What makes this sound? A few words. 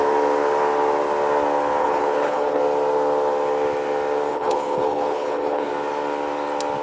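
outboard motor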